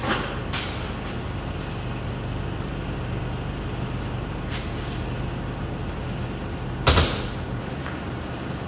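A truck's metal drop-side panel is lifted and shut, with a knock near the start and a loud bang about seven seconds in, over a steady low hum.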